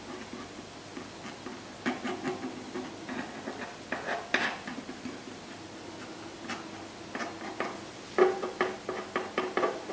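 Wooden craft stick scraping and dabbing wet acrylic paint across a wooden panel, working paint into bare patches. It comes as faint, irregular clusters of short scratchy strokes.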